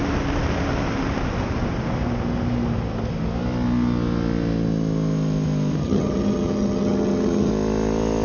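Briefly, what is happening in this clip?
Honda CBR250RR engine running hard at high revs on a race track.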